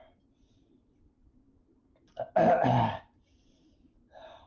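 A man's loud, harsh throat noise, under a second long, about two and a half seconds in, from someone queasy after eating ghost pepper chips. Two faint short sounds come at the start and near the end.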